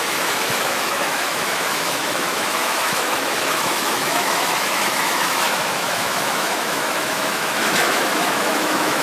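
Steady rush and hiss of fire hose streams spraying water onto the rubble of a collapsed house.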